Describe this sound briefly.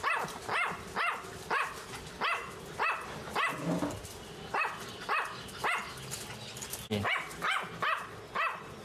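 Small Chihuahua-type dog barking over and over.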